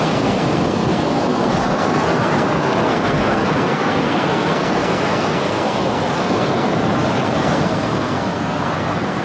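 Ocean surf breaking and washing up a sandy beach: a steady rushing noise that swells about two and a half seconds in and eases off toward the end.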